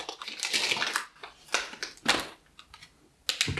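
Scissors snipping open the plastic wrapper of a Brita filter cartridge, the wrapper crinkling in a run of irregular sharp crackles as it is cut and pulled off the cartridge.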